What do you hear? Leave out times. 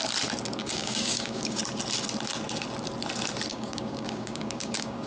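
Foil wrappers of trading-card packs being torn open and crumpled in the hands.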